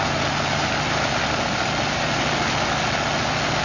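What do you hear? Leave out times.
Bristol Centaurus twin-row 18-cylinder sleeve-valve radial aircraft engine running with its propeller turning, with a rapid rattling beat.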